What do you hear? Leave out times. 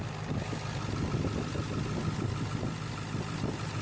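2002 Ford F450's 7.3-litre V8 diesel engine running at a steady idle, heard up close with the hood open.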